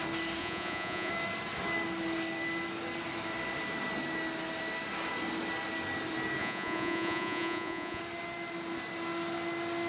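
Vacuum cleaner running steadily while its hose nozzle is worked over fabric sofa upholstery. A constant motor whine and airflow rush, with the whine wavering slightly in pitch.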